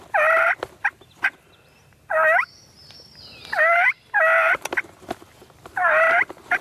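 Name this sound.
turkey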